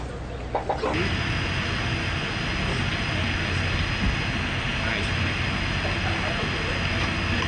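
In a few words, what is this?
background noise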